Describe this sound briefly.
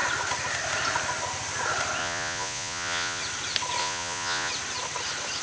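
Birds calling and chirping repeatedly over a steady high hiss, with a few sharp clicks.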